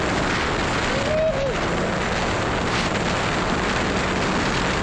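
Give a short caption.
Jet ski running at speed, its engine a low steady drone that shifts pitch now and then under a loud rush of wind and spray on the microphone.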